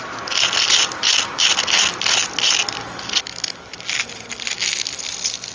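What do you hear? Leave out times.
Crisp cornstarch-coated fried potato strips crackling and crunching as they are pulled from the basket and broken open by hand.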